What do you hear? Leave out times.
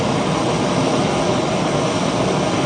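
Gas brazing torch burning steadily with an even hiss, its flame heating a copper refrigerant pipe joint to red heat for brazing.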